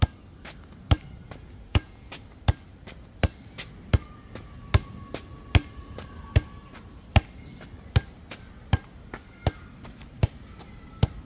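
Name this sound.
basketball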